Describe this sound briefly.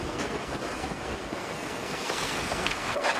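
Wind buffeting the microphone and water rushing past the hull of the Groupama 3 racing trimaran under sail, with a few sharp knocks.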